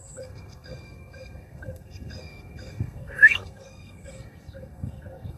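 Rose-ringed parakeet giving one short, shrill rising call about three and a half seconds in, over faint chirping of other birds and a faint pip repeating about three times a second.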